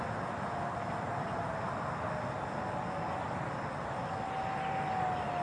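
Distant Federal Signal 2001 outdoor warning sirens sounding the Attack signal: a faint wail that slowly rises and falls and fades in and out, over a steady background rumble.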